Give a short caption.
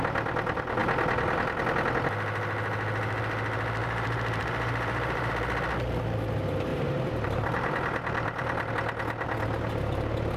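Gardner 4LK four-cylinder diesel, fitted without a cooling fan in a Land Rover Series IIA, running just after start-up, heard from inside the cab.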